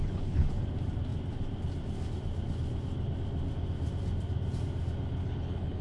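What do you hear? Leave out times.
VDL Citea LLE 120 city bus heard from inside the passenger cabin while running: a steady low engine and road rumble with a faint whine that drifts in pitch, and light interior rattles.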